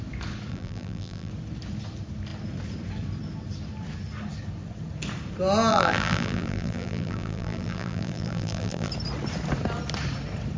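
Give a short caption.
Horses' hooves falling on the sand footing of an indoor riding arena, over a steady low hum.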